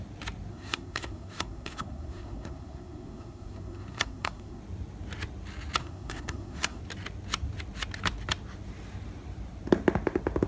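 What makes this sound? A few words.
clicks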